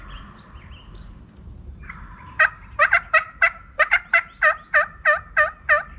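Turkey yelping: a run of about fifteen evenly spaced yelps, roughly three a second, starting about two and a half seconds in and stopping shortly before the end.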